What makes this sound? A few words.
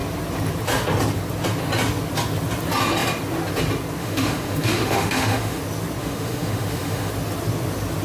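pots and pans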